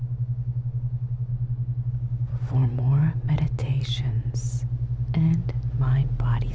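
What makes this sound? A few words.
binaural beats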